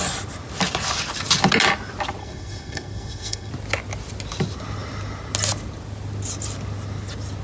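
Craft materials being handled on a cutting mat: a pencil scratching a short mark, then book boards and papers sliding and being set down, with one sharp scrape about one and a half seconds in and a few light clicks later.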